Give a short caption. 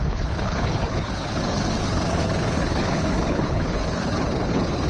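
Sodi RT8 rental kart's engine running at racing speed, its pitch rising and falling through the corners, with wind rushing over the onboard microphone.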